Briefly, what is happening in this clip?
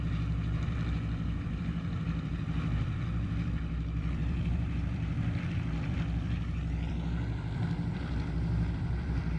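Ilyushin Il-14T's ASh-82T fourteen-cylinder radial piston engines running on the ground with propellers turning, a steady deep drone.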